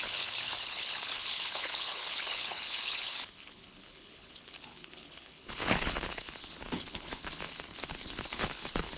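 Hot cooking oil sizzling as chopped garlic and red onions sauté in a wok. A steady sizzle drops quieter a few seconds in, then returns louder at about six seconds, full of rapid crackling pops.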